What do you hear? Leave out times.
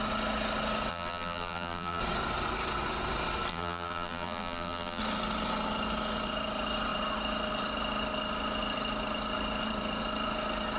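Dental suction unit running steadily: a loud, even motor drone with a low hum and several higher steady tones that do not change.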